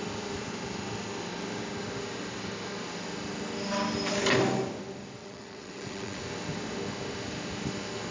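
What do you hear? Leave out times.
Double-die hydraulic paper plate making machine running, its motor and hydraulic pump humming steadily.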